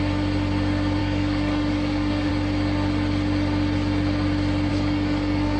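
Lampworking torch flame burning with a steady hiss, over a steady mechanical hum.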